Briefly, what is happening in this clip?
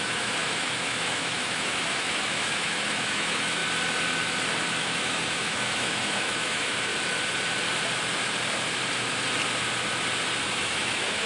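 Richpeace automatic pattern sewing machine running steadily, stitching quilting lines through a down jacket panel held in a template as its sewing head travels on the X-Y drive.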